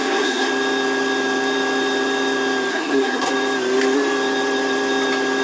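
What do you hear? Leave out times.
Forklift running with a steady whine as its mast lifts an engine and transmission.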